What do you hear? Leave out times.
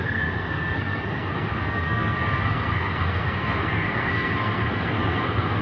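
Jet aircraft engines spooling up.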